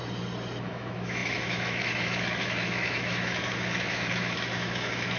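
Aerosol whipped-cream can dispensing cream: a steady hiss that starts about half a second in and cuts off near the end, over a constant low hum.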